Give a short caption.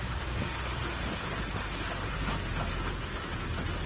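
Crushed concrete gravel pouring from a Kawasaki wheel loader's bucket into a pickup bed, a long steady rush of falling stone with a couple of heavier thuds, over the loader's diesel engine running.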